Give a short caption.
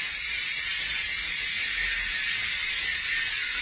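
Electric angle grinder running steadily, its disc cutting metal with a continuous high hiss.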